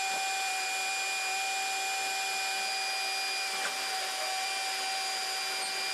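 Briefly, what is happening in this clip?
Heavy machinery running in edited stretches. First a low, steady rumble from a Bobcat S650 skid-steer loader's diesel engine.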